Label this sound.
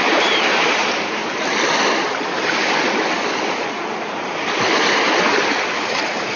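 waves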